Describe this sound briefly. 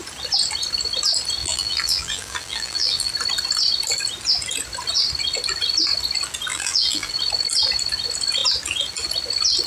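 A faint, high-pitched animal call repeating steadily.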